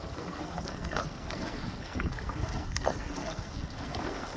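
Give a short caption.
Kayak paddling on calm water: irregular small splashes and drips as the paddle blades dip in and lift out, over a steady low rumble of wind on the microphone.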